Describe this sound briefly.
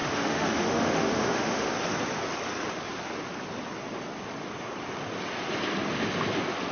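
Sea waves washing onto a sand-and-pebble beach.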